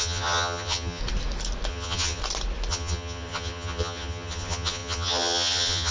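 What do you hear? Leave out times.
A foil Pokémon booster pack wrapper being torn open by hand: several bursts of tearing and crinkling, with small clicks and crackles between them.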